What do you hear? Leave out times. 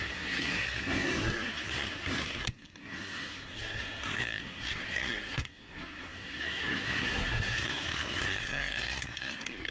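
Four-stroke supercross motorcycle engine, heard close up from on the bike, revving up and down over and over as the rider works the throttle around the track.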